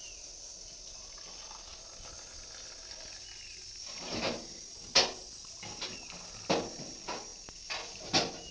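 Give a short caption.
Milk tea being poured from an aluminium kettle into ceramic mugs.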